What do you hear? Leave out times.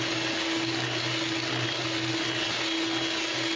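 Electric hand mixer running steadily, its beaters whipping egg yolks and sugar in a plastic bowl until the mixture turns pale. The motor's whine holds one pitch.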